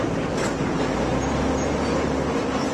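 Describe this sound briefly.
Molten slag pouring out of a tipped rail-car slag ladle down a slag bank: a continuous rushing noise over a steady mechanical hum from the ladle car machinery.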